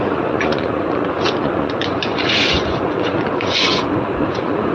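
Small clear plastic bag of letter sequins crinkling and rustling as it is handled and the sequins are tipped out, with scattered light clicks and two brief louder crackles, about two and a half and nearly four seconds in.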